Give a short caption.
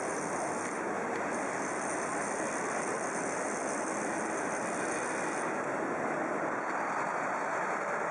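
Steady din of city street traffic.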